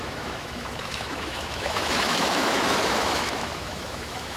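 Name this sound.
sea waves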